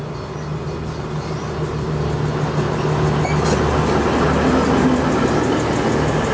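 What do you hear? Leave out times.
A diesel locomotive-hauled V/Line passenger train approaching and running through a station.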